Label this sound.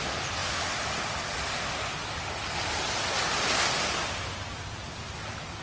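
waves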